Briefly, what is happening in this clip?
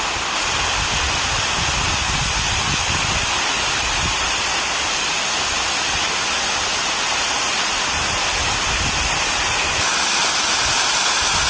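Steady rush of water falling and splashing from fountains into a basin.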